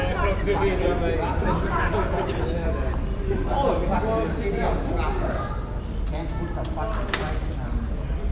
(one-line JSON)
{"title": "amsterdam, leidsestraat, tram electricity wires", "date": "2010-07-06 17:20:00", "description": "the swinging tram electrity wires, trams passing by - tourists biking on rented bicycles\ninternational city scapes - social ambiences and topographic field recordings", "latitude": "52.37", "longitude": "4.89", "altitude": "-1", "timezone": "Europe/Amsterdam"}